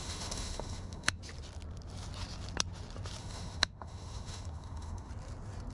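Clear plastic wrapping on a souvenir cup crinkling as it is handled and turned over, with three sharp clicks.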